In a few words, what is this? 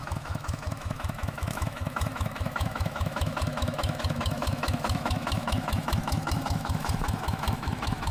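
walking tractor engine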